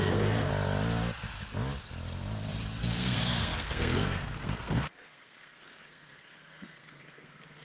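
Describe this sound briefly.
Enduro motorcycles passing close by. The first builds up and revs hard, its pitch rising and falling.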